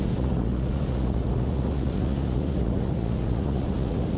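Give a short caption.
Wind buffeting the microphone and water rushing past the hull of a small outboard motorboat running fast over open sea.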